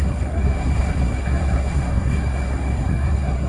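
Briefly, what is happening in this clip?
Steady low hum inside a ferry's passenger lounge.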